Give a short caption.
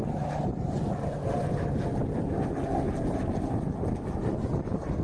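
A Beechcraft T-6 Texan II's turboprop engine and propeller drone steadily as the aircraft passes low overhead. Wind rumbles on the microphone underneath.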